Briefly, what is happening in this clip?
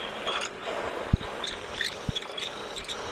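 A twist drill of about 37/64 inch cutting into an aluminium block on a mill-drill, enlarging a pilot hole to tap-drill size for a 3/8 NPT thread.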